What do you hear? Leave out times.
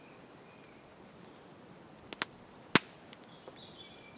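Small wood fire crackling, with sharp, irregular pops and cracks over a soft steady hiss.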